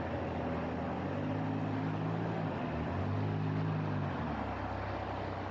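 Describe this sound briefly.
Steady low engine hum of a motor vehicle over a bed of outdoor background noise.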